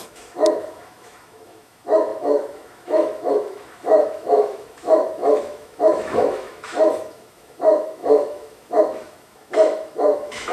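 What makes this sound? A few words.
dog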